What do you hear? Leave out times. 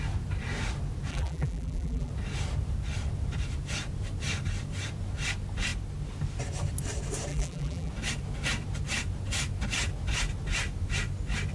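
Flat paintbrush dragging thick gouache across rough cardboard in repeated sweeping strokes, each one a short, dry, scratchy swish of bristles.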